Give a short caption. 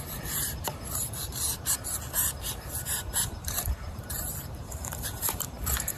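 D2 steel blade of a Schrade Old Timer 169OT fixed-blade knife shaving curls off a wooden stick: soft, repeated scraping strokes with a few sharp ticks.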